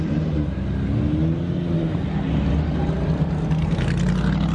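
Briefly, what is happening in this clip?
Historic GT and sports racing cars, AC Cobras among them, rolling past one after another at low speed, their engines rumbling with the revs rising and falling as the drivers blip the throttle.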